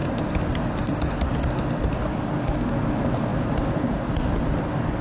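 Typing on a computer keyboard: a quick, irregular run of key clicks, with one louder keystroke about four seconds in.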